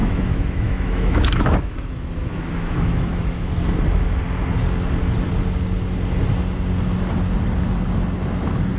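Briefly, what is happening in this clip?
A 100cc motorcycle engine running at a steady riding speed, heard from the rider's seat.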